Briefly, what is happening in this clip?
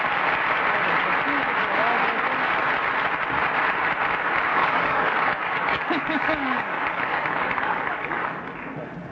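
Studio audience applauding steadily.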